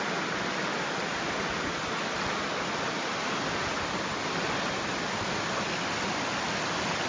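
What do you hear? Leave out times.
Steady rushing of flowing river water.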